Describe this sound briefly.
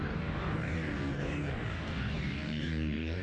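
TM Racing 250 motocross bike's engine under race load, heard from the bike itself. It revs up and drops back again and again as the rider accelerates, shifts and backs off along the dirt track.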